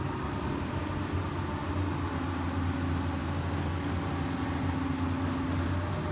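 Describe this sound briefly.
Crawler excavator's diesel engine running steadily under work, with a hydraulic whine that rises and falls.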